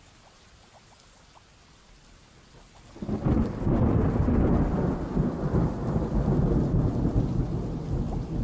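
Thunderstorm: soft rain, then a thunderclap about two and a half seconds in that rolls on and slowly dies away under the rain.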